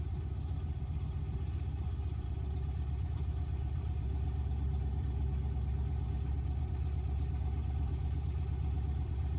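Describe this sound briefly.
1963 Chevy II Nova SS's 355 small-block V8 with aluminum heads and long-tube headers, breathing through dual Black Widow Neighbor Hater mufflers that dump just ahead of the rear axle.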